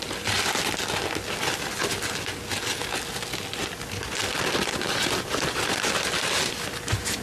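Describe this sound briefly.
Hands handling a fashion doll.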